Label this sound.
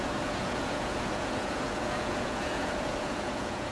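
bus engine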